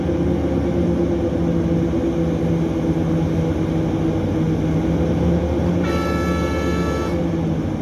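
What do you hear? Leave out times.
Hitachi 3600 mining excavator's engine running steadily with a constant hum as it digs and loads.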